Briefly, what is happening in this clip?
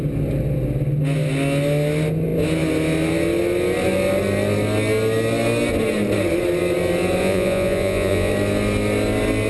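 Spec Miata's four-cylinder race engine heard from inside the cabin under full race load, climbing in pitch through the gears.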